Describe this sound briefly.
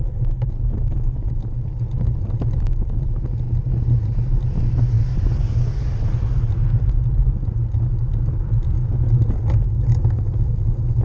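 Road bike's rear tyre rolling over tarmac, picked up by a camera mounted by the rear wheel: a steady low road rumble and vibration.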